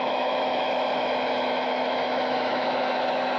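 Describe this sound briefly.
Radio-controlled scale Liebherr 970 hydraulic excavator running: a steady motor hum and hydraulic pump whir.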